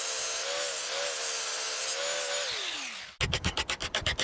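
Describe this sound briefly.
Angle grinder with a cutting disc cutting through a steel strip clamped in a vise, its whine wavering under load.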